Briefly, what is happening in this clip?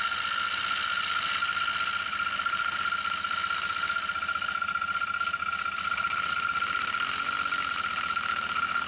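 ATV engine running under load through deep snow, its pitch rising and falling with the throttle, over a steady high tone.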